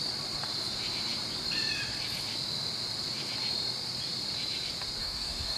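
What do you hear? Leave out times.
Steady high-pitched chorus of crickets and other insects in autumn woods, with a faint regular pulsing.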